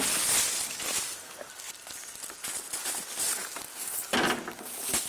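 Footsteps and rustling through dry leaf litter on a forest floor, crackling and crunching irregularly.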